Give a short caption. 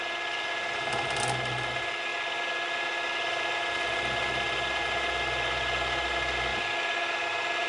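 Milling machine running with a small end mill plunging into a lathe top slide's V-groove, cutting a flat bottom ready for drilling: a steady motor and spindle whine.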